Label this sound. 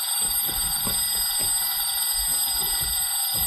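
school bell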